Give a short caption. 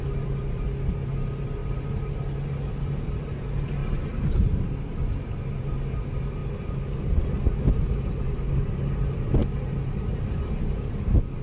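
Steady road noise of a car driving on a toll road, heard from inside the cabin: a low drone of tyres and engine.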